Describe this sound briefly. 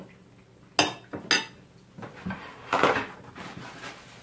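A metal fork clinking and scraping on a china plate during eating.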